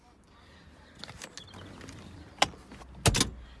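Handling and movement noise inside a small car's cabin: rustling that grows louder, a sharp click about two and a half seconds in, then a heavy double knock just after three seconds.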